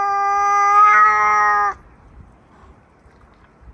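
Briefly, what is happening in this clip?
Male domestic cat yowling in two long, drawn-out wails.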